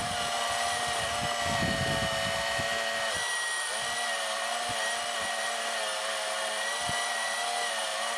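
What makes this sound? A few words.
electric motor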